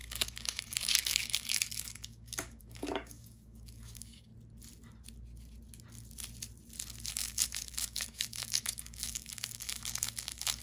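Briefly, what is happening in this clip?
Foil candy wrappers crinkling and tearing as a foil-wrapped lollipop is unwrapped by hand.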